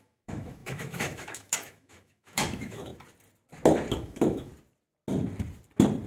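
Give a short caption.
Concrete blocks being lifted off a stack and set down, giving repeated irregular knocks and thuds of block against block.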